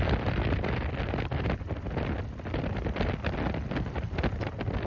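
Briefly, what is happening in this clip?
Wind buffeting the microphone of a motorcycle riding at road speed, over a steady low rumble of engine and road.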